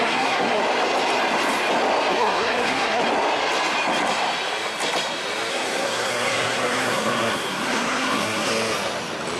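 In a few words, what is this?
train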